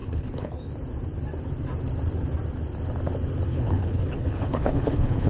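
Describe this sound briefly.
Toyota 4Runner crawling slowly down a rocky trail.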